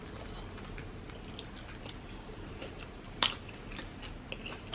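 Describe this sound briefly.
A person chewing a bite of chicken salad sandwich on soft bread, with small wet mouth clicks.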